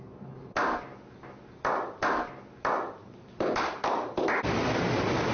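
A slow clap by a small group of men: single hand claps about a second apart, quickening into faster clapping. About four and a half seconds in it gives way to the steady rush of fast-flowing spring water.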